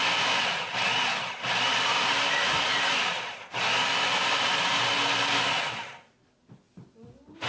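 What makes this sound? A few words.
food processor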